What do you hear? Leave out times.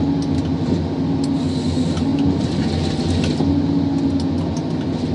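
John Deere 1270G harvester working a tree with its H480 head, heard inside the cab: the diesel engine and hydraulics run steadily while the head saws, feeds and delimbs the stem, with scattered knocks and clicks.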